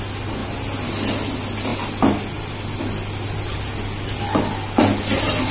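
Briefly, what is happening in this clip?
Wooden spoon stirring chunks of mutton in a metal pressure cooker pot, knocking against the pot.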